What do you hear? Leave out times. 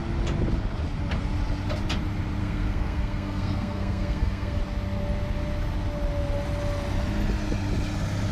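Komatsu PC220LC track excavator's diesel engine running steadily under load, with a scattering of sharp knocks and clanks as the bucket works.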